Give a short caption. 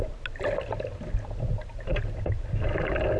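Muffled water sloshing and gurgling against a camera held in the sea, with scattered knocks and a constant low rumble.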